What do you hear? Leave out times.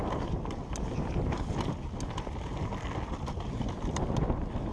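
Trek Slash 8 full-suspension mountain bike rolling down a rocky singletrack, its tyres, chain and frame rattling and knocking irregularly over stones, with wind buffeting the camera microphone.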